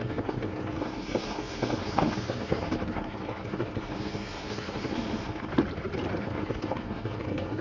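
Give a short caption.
A conventional saltwater fishing reel being cranked in spurts while a fish is fought.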